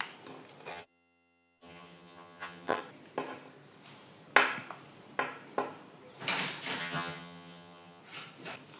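Hands handling the plastic chassis and wiring of an RC truck: scattered light clicks and knocks with some rubbing, the sharpest click about four and a half seconds in. The sound cuts out completely for under a second, about half a second in.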